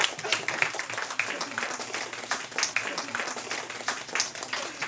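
A small group of people clapping, with uneven, irregular claps.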